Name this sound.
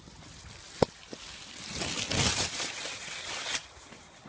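rustling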